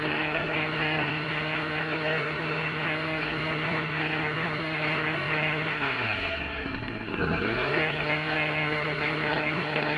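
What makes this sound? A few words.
brush cutter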